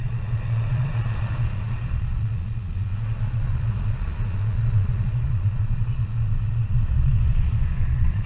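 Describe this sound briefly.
Low, steady rumble of a car's engine and road noise heard from inside the cabin.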